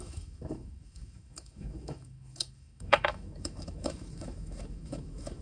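Small metal clicks and scrapes of a screwdriver and loose parts being worked on a pit bike cylinder head, with a couple of sharper clicks about halfway through, over a low steady background rumble.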